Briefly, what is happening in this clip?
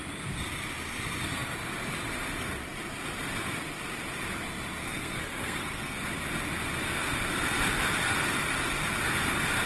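Wind rushing over a helmet-mounted camera's microphone, with a Honda VFR800 VTEC's V4 engine running underneath as the motorcycle rides in traffic.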